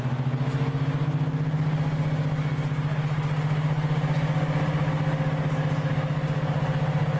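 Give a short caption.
Class 55 Deltic diesel locomotive 55019, with its Napier Deltic two-stroke diesel engines, idling loudly at a standstill with a deep, steady engine note.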